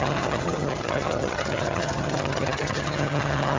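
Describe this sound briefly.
Toyota GR Yaris rally car's turbocharged three-cylinder engine revving hard through the gears over several passes.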